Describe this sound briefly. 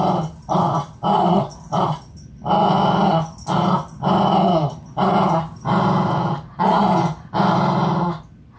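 Small dog play-growling while tugging a suction-cup rope toy with its teeth.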